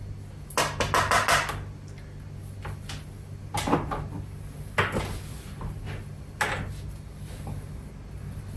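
Handling noises of a small photo frame at a desk: a quick run of sharp clicks and knocks about half a second in, then a few softer knocks as the frame is set down on the desktop.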